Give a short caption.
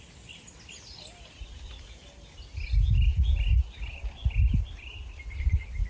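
Many birds chirping and trilling in a continuous evening chorus, with low rumbling gusts of wind on the microphone.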